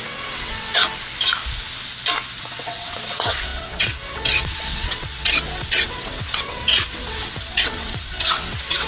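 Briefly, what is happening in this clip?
Metal spatula stirring egg and vegetables in a steel wok.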